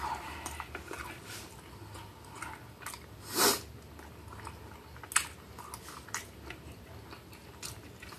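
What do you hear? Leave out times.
Close-up eating sounds: chewing, with repeated sharp clinks and scrapes of a fork and knife against a plate as food is cut.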